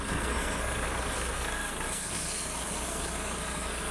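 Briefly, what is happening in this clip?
Volvo FM 370 truck's diesel engine idling steadily at close range, a constant low rumble.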